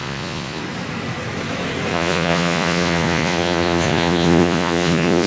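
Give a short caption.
Road traffic passing along the street.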